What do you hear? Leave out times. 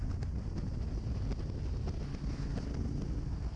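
Wind rushing over the microphone of a camera on a moving motorcycle, a steady low rumble, with the motorcycle's engine running underneath at cruising speed.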